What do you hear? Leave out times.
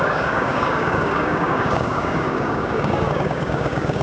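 Large touring motorcycle's engine running with a steady low throb.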